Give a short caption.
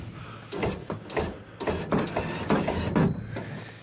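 A powered shack-lift motor whines steadily while a wooden-framed ice shack is drawn onto a pickup bed, with irregular clunks and scrapes from the shack's frame meeting the truck.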